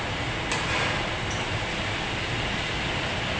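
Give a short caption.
Steady rushing of a kitchen extraction hood, with a few sharp metallic clicks as steel tongs knock against a large steel pan.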